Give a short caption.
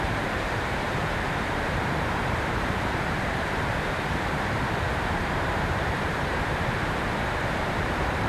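Steady, even rush of wind noise from the airflow over the tail-mounted camera of an electric RC airplane in flight.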